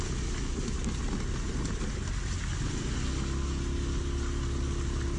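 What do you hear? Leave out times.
Aprilia Storm scooter's engine running at a steady pace while riding over a rough, muddy road, with a heavy low rumble of wind on the microphone.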